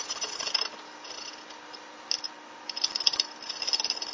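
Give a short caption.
Small hand tool scraping and picking at a two-stroke engine's crankcase half. It makes irregular light clicks and short bursts of scratching, over a faint steady hum.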